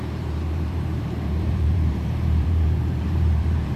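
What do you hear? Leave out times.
High-speed passenger catamaran ferry's engines running hard at speed, a deep steady drone.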